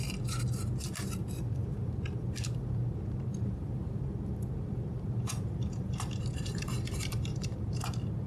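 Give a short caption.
Small screwdriver driving tiny screws into a keyboard's bottom plate: scattered light clicks and short bursts of fine scraping ticks from the driver tip and screws, over a steady low hum.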